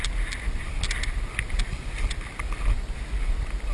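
Footsteps on loose scree: boots crunching and stones clicking together at an irregular pace, over a steady rumble of wind on the microphone.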